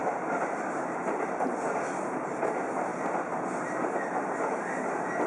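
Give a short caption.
Steady running noise of a diesel train heard from inside the passenger cabin: wheels rolling on the rails at line speed, with faint clicks over the track.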